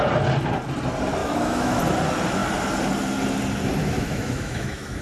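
Heavy snowplow truck passing close by, its engine running loud, then fading as it moves away near the end.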